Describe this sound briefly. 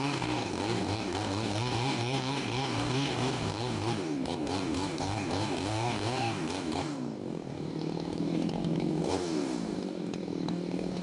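Neo-Tec 395-clone two-stroke chainsaw cutting into a log under load, its engine note wavering as the chain bites.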